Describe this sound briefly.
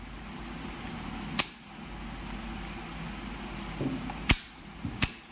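Four sharp clicks from the operating mechanism of a 100 A four-pole moulded case circuit breaker, snapping as it is switched by hand during a continuity check of its contacts.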